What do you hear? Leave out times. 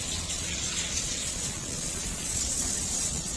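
Steady hiss of water spraying from a hose and splashing onto an animal's back and the wet floor.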